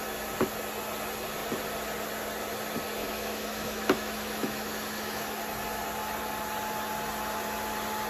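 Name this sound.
hair dryer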